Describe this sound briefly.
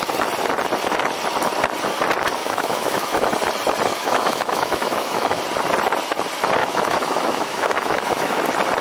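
Steady rushing noise of riding a personal electric vehicle through city streets, with a faint steady whine running under it.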